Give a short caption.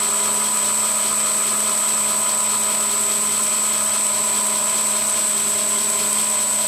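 Schaublin 102 lathe running steadily with a high-pitched whine.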